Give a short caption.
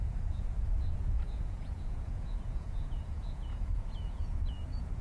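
Small birds chirping.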